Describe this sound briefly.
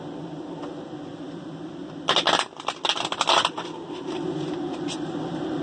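A deck of tarot cards being shuffled by hand.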